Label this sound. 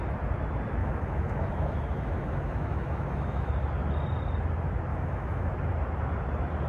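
road traffic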